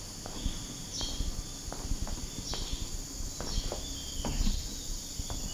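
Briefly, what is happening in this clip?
Forest ambience: a steady high drone of insects with birds chirping and calling.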